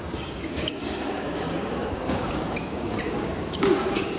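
Badminton doubles rally on a wooden court: several sharp racket-on-shuttlecock hits at irregular intervals, with brief shoe squeaks and footfalls, echoing in a large hall.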